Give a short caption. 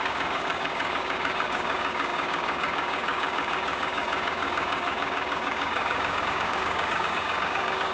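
Farmtrac tractor's diesel engine running steadily with a fast, even beat.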